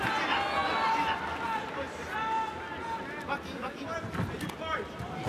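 Shouting voices from an arena crowd, several at once with no clear words, including a couple of long held calls.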